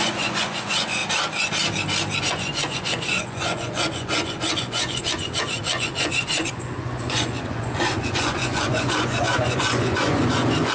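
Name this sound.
paint scraper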